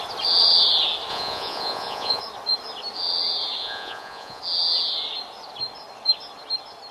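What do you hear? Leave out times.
Outdoor bird ambience: birds calling.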